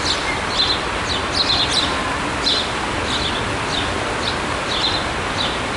stuttgart, entrance kunstverein
in front of the entrance of the stuttgart kunstverein